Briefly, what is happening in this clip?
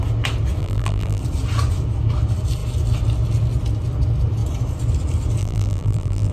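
Steady low hum in the room, with a few faint light ticks and rustles from a seasoning packet being shaken over raw steaks.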